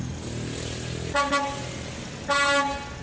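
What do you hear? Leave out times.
A truck engine running.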